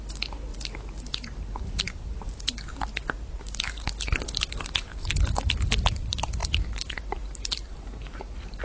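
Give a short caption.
Close-miked crunching and crisp clicking in a dense, irregular stream, over a steady low hum.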